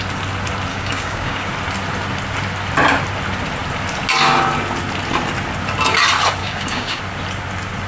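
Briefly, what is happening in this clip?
Metal spatula knocking and scraping against a stainless steel wok while stirring chicken in thick gravy: about ten sharp, ringing clanks at irregular intervals, over a steady low hum.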